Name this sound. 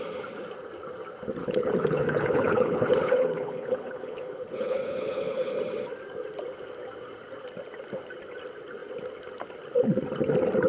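scuba regulator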